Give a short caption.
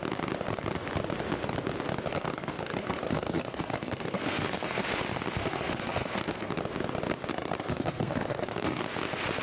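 Professional fireworks display going off in a dense, unbroken barrage of rapid bangs and crackling.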